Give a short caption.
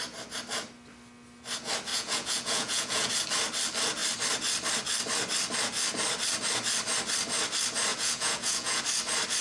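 A Bahco chisel's bevel, held in a General sharpening jig, is scrubbed back and forth on a wet DMT diamond plate, grinding in the bevel before a burr has formed. A few strokes come first.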